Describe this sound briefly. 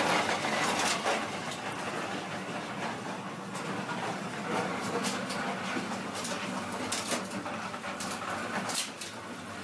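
Komplet M5000 recycling crusher running while it crushes brick, concrete and asphalt rubble.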